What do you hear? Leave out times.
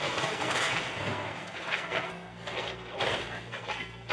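Bobcat mini excavator's diesel engine running while its bucket breaks through a house's wooden walls and siding, with repeated cracking, splintering and crashes of falling debris.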